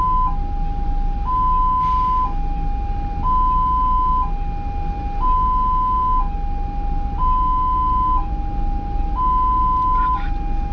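Ambulance two-tone siren switching evenly between a higher and a lower note, each held about a second, over the low rumble of the vehicle on the road.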